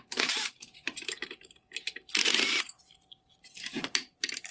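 A power screwdriver runs in one short burst about halfway through, backing out a Phillips head screw that holds the headlight projector to its bracket. Small metallic clicks and taps of the screws and parts come before and after it.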